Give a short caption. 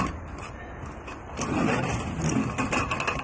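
Aluminium folding camping table being handled: irregular metal clicks, clacks and knocks as its folding leg brackets are worked and the frame and top panel are moved.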